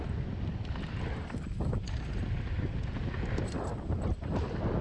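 Wind buffeting the action camera's microphone over the rumble and rattle of a mountain bike rolling fast down a dirt trail, with scattered knocks from the bike over bumps. A short high squeak comes near the end.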